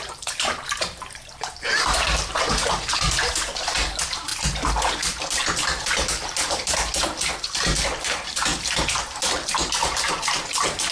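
Apple head chihuahua paddling in a bathtub of water: quick, continuous splashing and sloshing that starts about one and a half seconds in.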